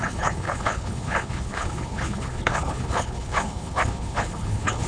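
Hand-twisted pepper mill grinding peppercorns, a faint run of short crunching clicks, about two or three a second.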